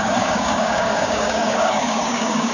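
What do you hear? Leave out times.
Water spraying from a garden hose nozzle into an empty plastic bucket, loud and steady.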